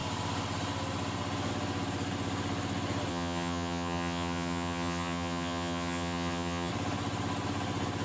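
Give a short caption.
Sawmill saw's motor running at a steady pitch, an even hum with no rise or fall.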